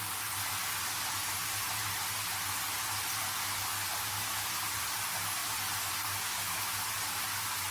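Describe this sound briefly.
Shower head spraying water into a partly filled bathtub: a steady, even hiss of falling water splashing onto the bath water, with a faint low hum underneath.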